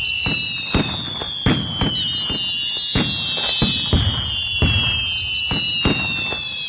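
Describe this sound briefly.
Fireworks.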